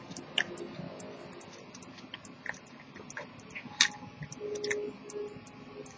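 Small, irregular metallic clicks and taps as an antique gold-cased pocket watch is handled and turned on a mirror stand, with one sharp, louder click about three and a half seconds in.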